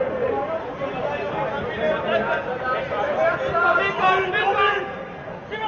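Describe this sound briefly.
Football players shouting and calling to each other on the pitch, with a few sharp thuds of the ball being kicked.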